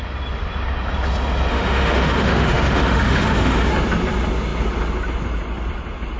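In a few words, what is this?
diesel locomotive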